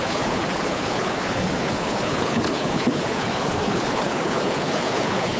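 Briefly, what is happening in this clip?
Tsunami floodwater rushing through town streets: a steady, loud rushing of water with no let-up.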